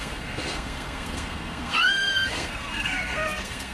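A short, very high-pitched cry about two seconds in, rising and then held for about half a second, followed by a softer, lower cry that falls in pitch.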